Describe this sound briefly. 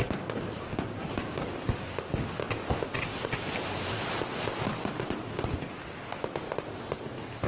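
Aerial fireworks display.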